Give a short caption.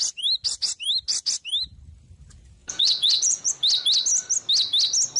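Cinereous tit (gelatik batu) singing bursts of rapid, repeated high notes.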